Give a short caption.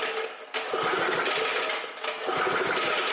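5 hp Briggs & Stratton flathead engine being cranked by repeated pulls on its recoil starter rope, about five or six pulls in a row, each a short run of whirring mechanical turning. It is turning over without firing, with a compression gauge in the spark-plug hole, during a compression test.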